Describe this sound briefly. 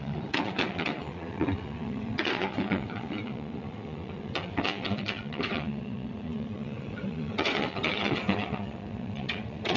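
Hitachi ZX200 crawler excavator working, its diesel engine running steadily under frequent metallic clanks and rattles from the steel tracks and digging gear.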